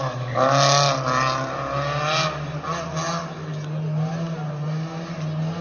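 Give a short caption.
Rally car engine approaching and passing at speed, its pitch rising and falling as it is revved through the gears.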